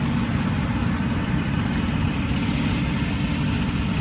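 A heavy truck's diesel engine idling steadily, a low even rumble.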